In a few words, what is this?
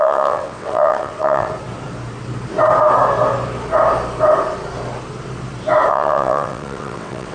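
dog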